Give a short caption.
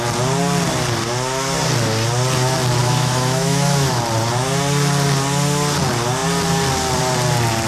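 Echo SRM-225 gas string trimmer's small two-stroke engine running hard while cutting thick grass. Its pitch rises and falls again and again as the throttle is worked.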